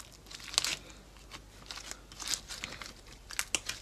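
Crunchy slime with foam beads mixed in being squeezed and stretched by hand, giving irregular crackles and pops.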